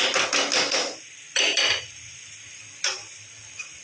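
Metal spoon clinking against a nonstick wok as a stir-fry is stirred. There is a quick run of about five clinks, a shorter cluster about one and a half seconds in, and one last clink about three seconds in.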